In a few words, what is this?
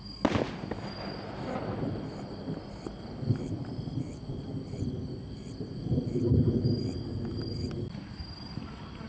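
fireworks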